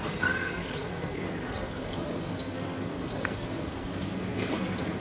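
Small birds chirping in short, high calls, repeated every second or so, over a steady background hiss.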